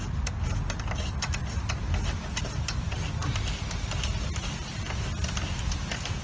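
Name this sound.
socket driver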